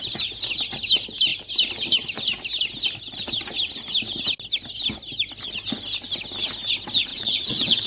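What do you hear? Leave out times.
A large brood of young chicks peeping all together, many short high-pitched cheeps overlapping into one continuous chorus.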